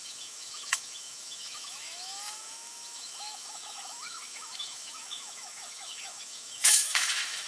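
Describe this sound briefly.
Birds calling with several rising whistles and a few sharp clicks.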